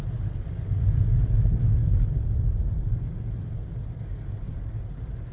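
Low, steady rumble of a car's tyres and engine heard from inside the cabin while driving slowly on a snow-covered road, swelling a little between about a half and two and a half seconds in.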